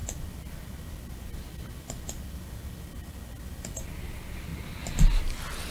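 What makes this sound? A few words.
computer mouse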